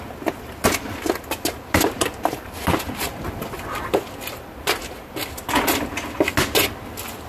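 Basketball bouncing on an asphalt driveway: sharp single knocks at irregular intervals, roughly a second apart, the loudest about two and a half seconds in.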